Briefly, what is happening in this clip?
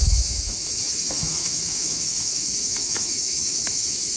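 Steady high chirring of insects.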